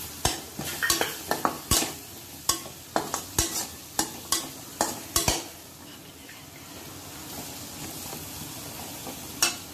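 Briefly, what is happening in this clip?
Slotted steel spatula stirring and scraping vegetables and spices frying in oil in a non-stick kadai.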